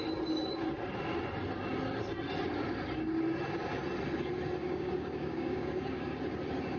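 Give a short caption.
KiHa 11 diesel railcar running.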